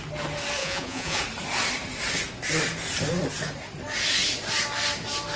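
Hands rubbing and sweeping over a large adhesive sticker laid on a wood-look floor, pressing it flat as the backing is peeled away. The rubbing comes as a series of swishing strokes, about one or two a second, some stronger than others.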